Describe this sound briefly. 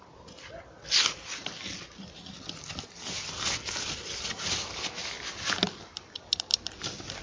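Scraping and crunching on dry, cracked clay, with scattered sharp crackling clicks.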